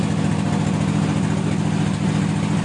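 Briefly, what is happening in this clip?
Vertical band sawmill running steadily, its motor humming low under the hiss of the blade as a short log is pushed through it, with small changes in the sound as the cut goes on.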